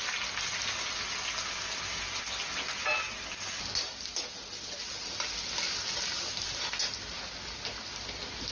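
Chopped onions sizzling as they fry in hot oil in a steel kadhai, stirred with a metal spoon that clinks against the pan a few times.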